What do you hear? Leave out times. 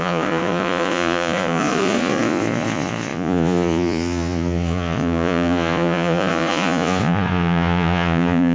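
Supermodified race cars lapping the oval, their engines climbing in pitch as they accelerate and dropping as each car passes, several times over.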